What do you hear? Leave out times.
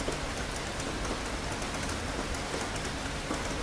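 Steady, heavy rain falling, a continuous even hiss with fine pattering drops.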